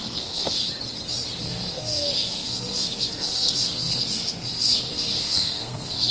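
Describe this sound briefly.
Birds chirping in a continuous, dense, high-pitched chorus.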